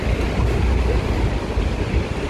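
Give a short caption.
Wind buffeting the microphone, an uneven low rumble, over a steady outdoor background hiss.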